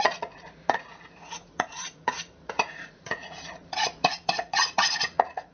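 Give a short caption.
Metal spoon clinking and scraping against a bowl in rapid, irregular strikes as thick barbecue sauce mixture is scraped out over chicken in a slow cooker.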